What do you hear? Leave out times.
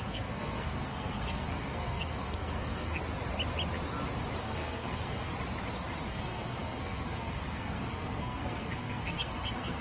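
Ducklings peeping: short high peeps scattered through, in two bunches, over a steady low background rumble.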